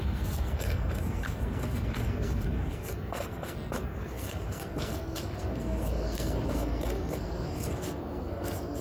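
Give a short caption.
A deck of tarot cards being shuffled by hand: irregular soft clicks and flicks as the cards slide against each other, over a low steady background rumble.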